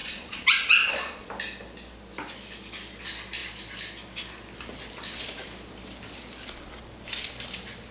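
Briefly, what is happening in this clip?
Cavalier King Charles Spaniel puppies playing: a few short yaps and growls.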